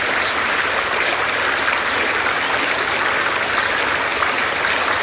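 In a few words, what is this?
river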